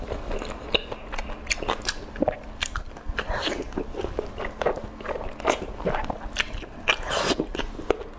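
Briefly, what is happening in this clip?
Close-miked eating sounds: biting into and chewing a sticky, sauce-glazed grilled fish fillet, with many short wet clicks of lips and mouth throughout.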